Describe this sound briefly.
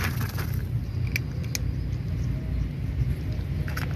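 Tuxedo kitten crunching dry cat kibble: short crackly bites in little clusters with pauses between, over a steady low rumble.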